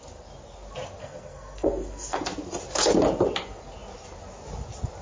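A few dull knocks and scuffs as a cat climbs into an empty plastic litter box, the loudest about three seconds in.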